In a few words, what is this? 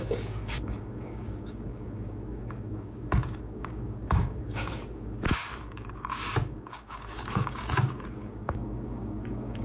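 tableware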